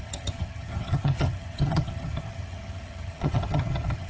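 Computer keyboard keys tapped in scattered clicks, with a quicker run of taps near the end, over a faint steady hum.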